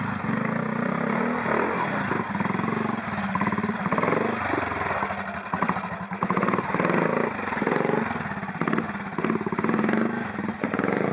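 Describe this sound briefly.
Classic trials motorcycle engines revving up and down as the bikes are ridden slowly over rocks, with short bursts of throttle.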